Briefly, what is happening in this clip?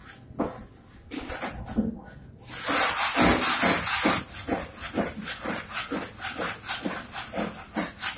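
Wooden chair frame being sanded by hand.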